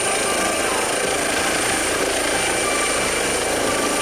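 Air ambulance helicopter lifting off and climbing: steady rotor and engine noise with a constant high whine.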